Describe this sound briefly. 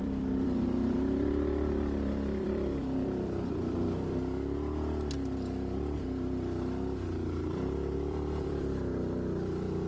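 Can-Am Renegade X-MR 1000R's V-twin engine running under changing throttle through a flooded mud trail, its pitch rising and falling.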